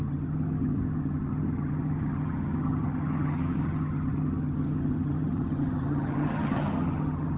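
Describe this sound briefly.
Suzuki GSX-S1000 inline-four engine.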